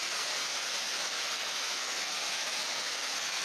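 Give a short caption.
Swallow Falls, a waterfall in several channels, pouring steadily over rocks in an even rush of water.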